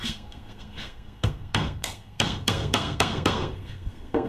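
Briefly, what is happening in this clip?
Wooden-handled hammer driving small nails through a wooden board into the bench board beneath, pinning it in place: a couple of spaced blows.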